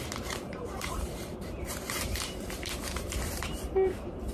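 Hands handling small toy accessories and packaging: scattered crinkles, rustles and light plastic clicks.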